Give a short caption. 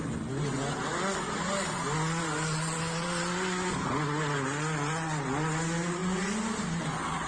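Hyundai i20 rally car's engine revving hard, its pitch climbing and dropping again and again through the gears, with tyre squeal as it slides round a tight roundabout.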